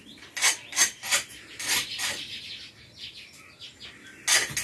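Steel spoon scraping crushed peanuts out of a stone mortar into a small bowl: a string of short, light scrapes and clicks, the loudest near the end.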